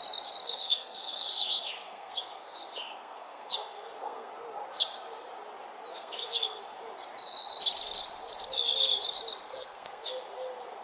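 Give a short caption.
Sulphur-crested cockatoos calling.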